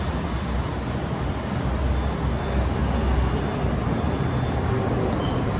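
Steady rumble and hiss of a four-engine jet airliner's engines heard from the ground, without rising or falling.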